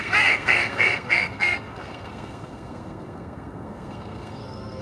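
A run of loud, evenly spaced duck quacks, about three or four a second, each weaker than the last, ending about two seconds in. Near the end a faint, falling call-like tone can be heard.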